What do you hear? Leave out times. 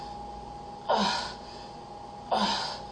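A man breathing out hard with each repetition of a dumbbell triceps exercise.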